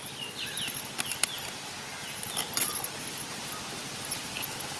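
A bird chirping over and over in short high notes, over a steady high insect hiss. A few sharp clicks and cracks come in the first half, as crab shell is cut against an upright fixed blade (a boti).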